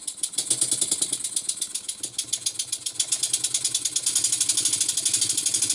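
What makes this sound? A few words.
model steam engine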